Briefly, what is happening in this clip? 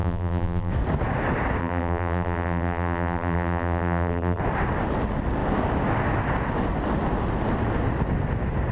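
Strong wind rushing over an action camera's microphone while descending under an open parachute canopy. The rush is loud and steady, heaviest in the low rumble, and its higher hiss dips and returns now and then.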